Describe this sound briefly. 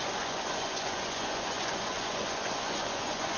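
Steady rain, an even hiss without let-up, with a few sharper drop hits standing out now and then.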